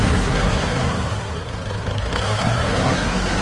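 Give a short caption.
Diesel engine of a JCB 3CX backhoe loader running while it pushes brush with its front bucket.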